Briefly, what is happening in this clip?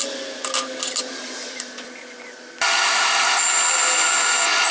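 Metal parts, a brass rod and metal discs, clinking and knocking as they are handled on a hard floor.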